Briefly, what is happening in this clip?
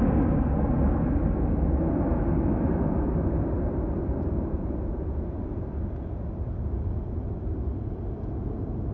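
Jet noise from the four engines of a Boeing 747-400F freighter climbing out after takeoff. It fades steadily as the aircraft moves away, and its higher tones die out first.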